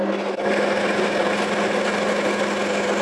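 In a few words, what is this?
power tools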